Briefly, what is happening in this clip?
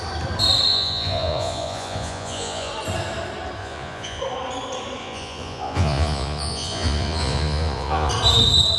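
Basketball being dribbled on a hardwood court in a large gym, the bounces ringing through the hall. Players shout to each other in bursts several times.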